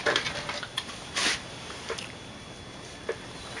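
Hands handling a monitor's power supply circuit board on a workbench while replacement capacitors are fitted: scattered light clicks and taps, most in the first second, and a brief scrape about one and a half seconds in.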